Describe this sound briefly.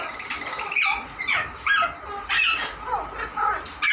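Aviary parakeets squawking and chirping: many short, harsh calls overlapping with only brief gaps.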